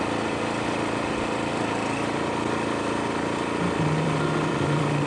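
Air-cooled four-stroke engine of a Shinko PS210M log splitter running steadily. From about three and a half seconds in, low humming tones step in and shift as the lever drives the ram forward against a log.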